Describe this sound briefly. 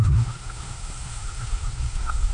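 Scuba diver's exhaled air bubbling out of the regulator underwater.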